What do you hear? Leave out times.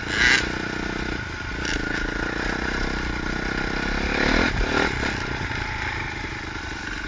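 Dirt bike engine running under way, its pitch rising and falling with the throttle, with frequent clattering knocks as the bike rides over rough trail ground.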